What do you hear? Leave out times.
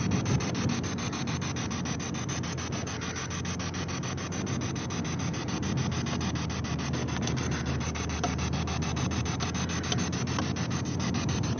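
Camcorder microphone rubbing and scraping against clothing, over a steady low rumble inside a moving car.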